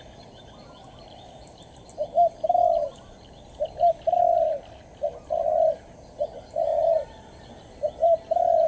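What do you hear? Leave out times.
Spotted dove cooing.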